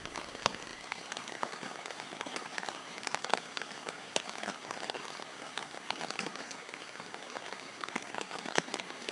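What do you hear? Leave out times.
Heavy rain falling.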